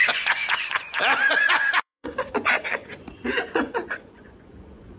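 Hearty laughter in rapid, choppy bursts, loudest in the first two seconds, cutting out for a moment about two seconds in, then coming back in shorter bursts that fade toward the end.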